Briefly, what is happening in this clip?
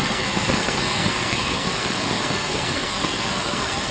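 Gas fire pit flames burning over a ceramic log set, a steady low rumble of burning gas.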